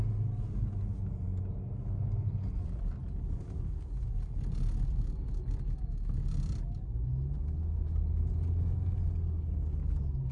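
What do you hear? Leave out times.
Mercedes 200TE S124's four-cylinder petrol engine heard from inside the cabin, its pitch rising and falling as the car is driven and slid on snow, over a steady rumble of tyres and road.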